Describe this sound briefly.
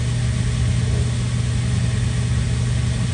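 Steady low mechanical hum of a running kitchen appliance motor.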